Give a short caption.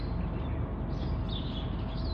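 Birds chirping, with many short rapid calls throughout, over the steady low rumble of a departing diesel-hauled log train moving away into the distance.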